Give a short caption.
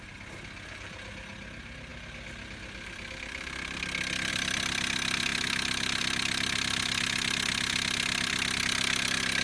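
VW T4 1.9 TD (ABL) four-cylinder turbodiesel running.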